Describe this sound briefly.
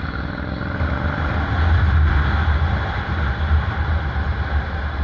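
Honda NC750X's parallel-twin engine ticking over while stopped.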